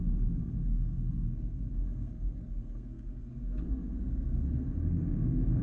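Car engine and road rumble heard inside the cabin. It eases off as the car slows for a stop sign, then the engine note rises near the end as the car pulls away through a turn.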